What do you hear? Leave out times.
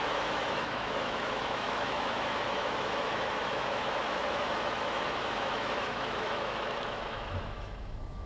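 Heavy-haul truck's diesel engine running close by as the low-loader transport moves past, a steady engine rumble under a dense hiss.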